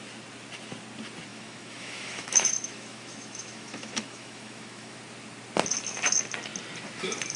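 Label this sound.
jingle bell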